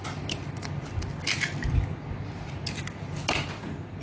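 A raw egg's shell being pulled apart by hand over a ceramic bowl: a few small, sharp shell clicks and crackles, with the loudest click about three and a half seconds in.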